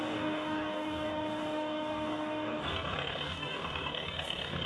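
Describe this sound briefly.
Farm machinery running steadily: the corn harvester with a steady whine.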